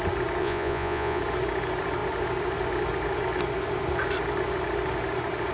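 A steady low hum that does not change, with a faint click about three seconds in.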